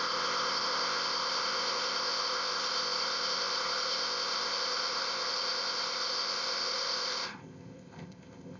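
Leegoal portable bottle blender's small motor running steadily with a high whine as it blends a thick smoothie of frozen fruit, ice cream and almond milk, then cutting off suddenly about seven seconds in at the end of its timed blending cycle.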